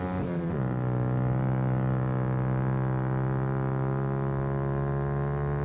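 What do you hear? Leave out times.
Honda Super Cub race bike's single-cylinder four-stroke engine at racing revs, recorded on board.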